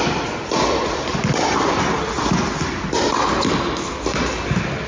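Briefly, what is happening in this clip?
Tennis balls struck by rackets and bouncing on an indoor court.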